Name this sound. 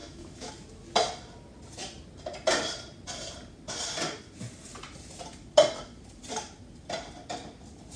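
cups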